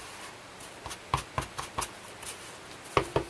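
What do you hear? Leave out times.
Ink blending tool dabbing distress ink onto the edges of a fabric tag.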